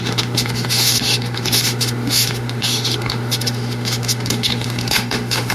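A twist tie being untwisted by hand from a cardboard packaging insert: irregular scratchy rustling and small clicks of the tie and card, over a steady low hum.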